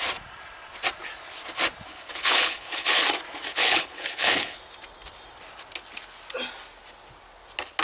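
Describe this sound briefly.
Push snow shovel scraping snow along a driveway in a run of short strokes, its blade rasping on the packed snow and pavement.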